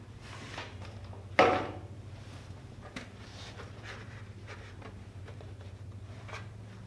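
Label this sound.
angle grinder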